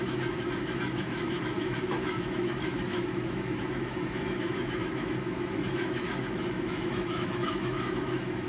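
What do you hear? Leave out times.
Steady, loud rumble of a commercial kitchen exhaust hood fan running throughout, with the faint, repeated scrape of a whisk working flour into melted butter for a roux.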